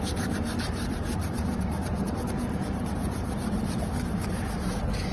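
A cloth rubbing over a car's alloy wheel in quick repeated strokes, wiping off plastic dip residue.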